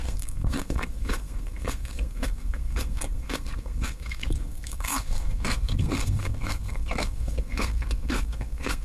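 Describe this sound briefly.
Close-miked chewing of crunchy raw celery: a steady run of wet crunches and mouth sounds, with a few louder crunches.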